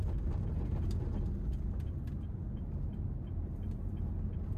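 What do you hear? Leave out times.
Cabin noise of a Honda Brio hatchback cruising in fourth gear.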